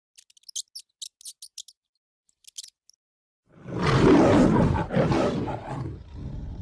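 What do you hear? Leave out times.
A run of quick, faint high ticks.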